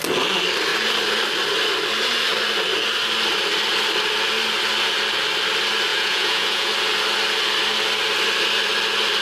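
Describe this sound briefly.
NutriBullet personal blender blending a protein shake: a few clicks as the cup is seated on the base.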